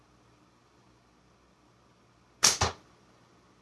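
A slingshot shot with tapered 0.8 flat bands and an 11 mm steel ball: two sharp cracks a fraction of a second apart, near the end. The shot misses the spinner target.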